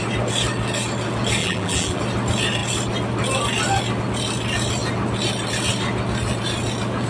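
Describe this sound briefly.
Rapid metallic clicking and clinking of a chain hoist's chain and ratchet.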